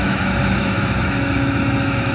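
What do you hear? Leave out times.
Kobelco SK200 hydraulic excavator's diesel engine running steadily under working load as the machine digs and swings, a continuous drone with a higher tone that comes and goes several times as the boom and bucket move.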